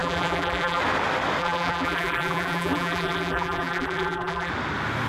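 Steady road traffic noise: a continuous rush with the low hum of a vehicle engine under it, easing off slightly toward the end.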